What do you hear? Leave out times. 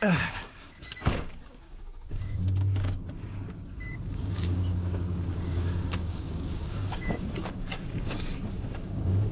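Pickup truck door clunks and knocks as the driver climbs in.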